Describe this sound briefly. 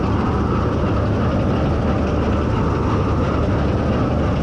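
Bizon Z056 combine harvester running steadily while cutting triticale: a constant heavy drone of engine and threshing machinery, with no change in level.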